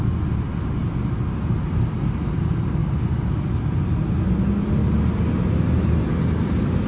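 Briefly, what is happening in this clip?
City bus engine running, heard from inside the passenger cabin as a loud, steady low rumble.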